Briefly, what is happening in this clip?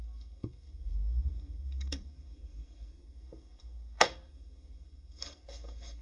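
Small metal lathe parts being handled.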